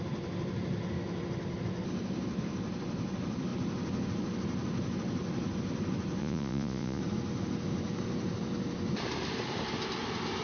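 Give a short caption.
Claas combine harvester running at steady working speed, heard from inside the cab as an even mechanical hum while it unloads grain into a trailer.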